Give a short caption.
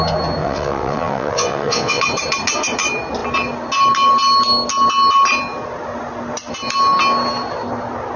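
Blacksmith's hammer striking red-hot iron on an anvil in several quick runs of blows, with pauses between them. Each run rings with a clear, bell-like metallic tone.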